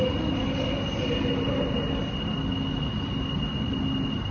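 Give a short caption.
Santiago Metro NS-07 rubber-tyred train standing at the platform, its onboard equipment giving a steady low hum with a pulsing tone.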